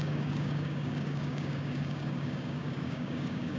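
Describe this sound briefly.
Lorry's diesel engine running under way, with steady road and tyre rumble.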